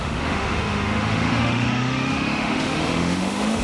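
A vehicle engine revving up, its pitch rising steadily for about three seconds.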